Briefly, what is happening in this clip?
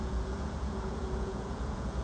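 Diesel engines of an excavator and dump trucks running steadily with a low drone and a steady whine.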